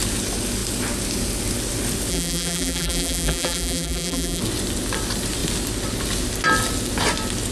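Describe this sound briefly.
Shrimp and asparagus sizzling in a frying pan as they are stir-fried.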